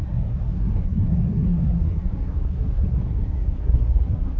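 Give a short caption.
Whale calls over a steady low rumble of noise.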